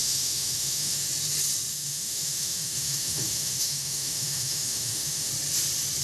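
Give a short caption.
Spice-marinated fish pieces sizzling in a little hot oil on a flat tawa as they are laid in one by one: a steady frying hiss with frequent crackles and pops, and a steady low hum underneath.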